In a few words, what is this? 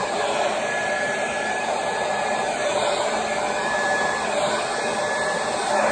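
hair dryer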